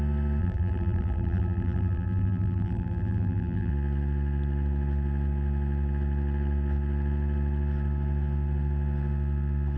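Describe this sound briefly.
Steady hum from the motor of a HobbyKing radio-controlled model boat, holding one speed with many fixed tones, heard through a camera running underwater.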